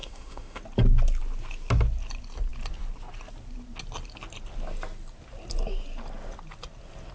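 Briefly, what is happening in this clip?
Close-miked chewing of chewy Korean rice cakes (tteokbokki) in a cheesy, spicy sauce, with many sharp wet mouth clicks at an irregular pace.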